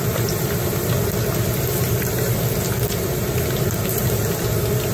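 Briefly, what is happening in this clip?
Pieces of egg-and-potato-starch-coated chicken thigh deep-frying in hot oil: a steady, busy sizzle and bubbling with many small crackles and pops.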